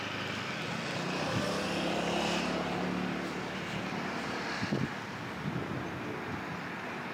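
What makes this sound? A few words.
engine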